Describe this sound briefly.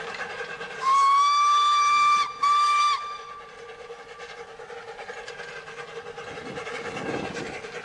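Narrow-gauge steam locomotive running with its passenger train, a steady train sound.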